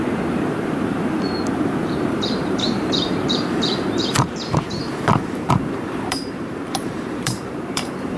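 Outdoor ambience with a steady low hum, a quick run of high chirps repeating about four times a second, then a string of sharp, irregular knocks.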